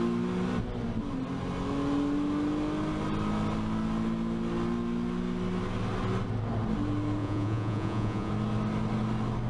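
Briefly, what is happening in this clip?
Nissan 350Z's 3.5-litre VQ35HR V6 at full throttle, heard from inside the cabin.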